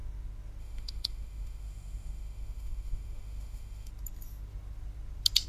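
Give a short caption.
Computer keyboard being typed on in scattered keystrokes.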